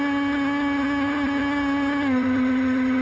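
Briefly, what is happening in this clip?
Electric motor and propeller of a Hawk Sky RC plane, heard from the onboard camera over the rush of wind.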